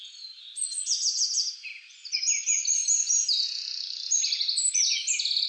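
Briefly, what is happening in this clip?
A chorus of small birds chirping and twittering, many short overlapping calls that swell and fade in loudness.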